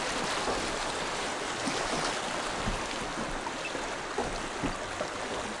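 Fast river current rushing steadily around a drift boat, with a few faint light knocks.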